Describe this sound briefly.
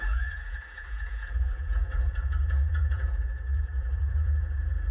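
Sawmill machinery running steadily.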